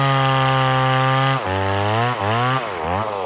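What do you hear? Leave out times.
Stihl MS170 two-stroke chainsaw, running on an aftermarket HIPA carburetor, cutting through a dead fir log at full throttle.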